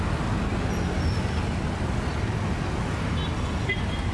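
Steady city road traffic: motor vehicles running past with a heavy low rumble.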